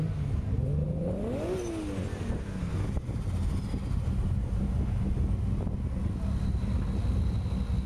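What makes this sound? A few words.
car engine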